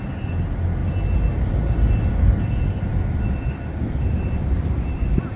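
A truck's reversing alarm beeping faintly, about twice a second, over a steady low outdoor rumble. Near the end a bird starts calling in short repeated notes.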